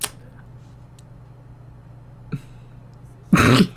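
A man stifling laughter: a short sharp burst of breath about a quarter second in, a faint one midway, then a louder burst of laughing breath near the end.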